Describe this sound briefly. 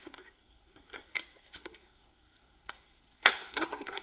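Small plastic clicks and taps as a robot vacuum's main brush roller is fitted back into its housing and the brush guard is snapped shut.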